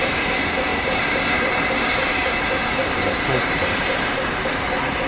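GNR N2 0-6-2 tank steam locomotive No. 1744 moving slowly, with a steady hiss of steam and a faint regular beat of about three to four a second.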